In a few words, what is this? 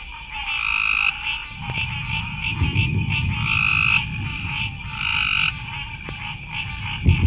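tree frog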